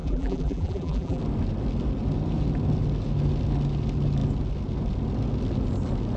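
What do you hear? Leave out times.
Car driving along a wet road, heard from inside the cabin: a steady engine and tyre drone whose low hum shifts in pitch a few times as the speed changes, with a few faint ticks.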